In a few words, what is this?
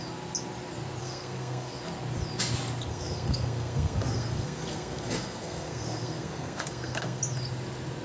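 bird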